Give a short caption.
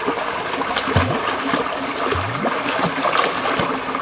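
Shallow rocky stream running over stones, with water splashing and sloshing as a person wades through it and gropes under rocks and the bank by hand for fish.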